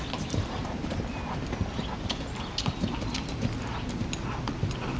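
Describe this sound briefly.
A horse's hoofbeats on a sand arena at a trot, soft and fairly faint, with scattered light clicks.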